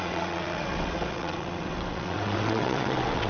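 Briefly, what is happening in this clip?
Land Rover Discovery's V8 engine running as the truck crawls up a steep, rutted dirt track.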